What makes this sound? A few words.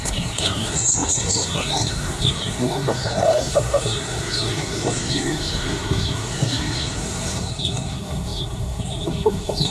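chicken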